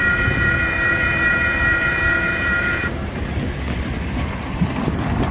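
Diesel locomotive air horn, one steady blast of about three and a half seconds that cuts off sharply, over the low rumble of the train moving away.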